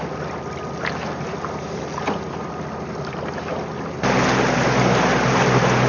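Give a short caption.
Outboard motor pushing a small fishing boat at trolling speed.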